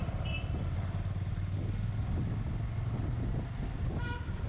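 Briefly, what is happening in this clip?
Bajaj Avenger 220 motorcycle riding with a steady engine drone and wind rush. Vehicle horns honk briefly several times.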